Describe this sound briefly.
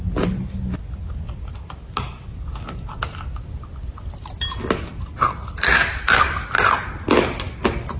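A person chewing a mouthful of chalk tiles.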